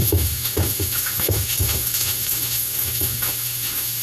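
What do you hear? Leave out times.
Kitchen clatter of dishes and utensils: scattered clicks and knocks.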